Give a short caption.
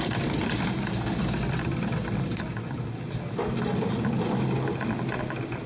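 Single-seat chairlift running: rapid clicking and rattling of the chair and haul rope just after passing a lift tower.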